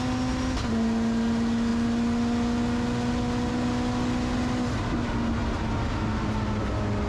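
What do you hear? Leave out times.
Nissan Silvia S15 time attack car's engine heard from inside the cabin at speed on track.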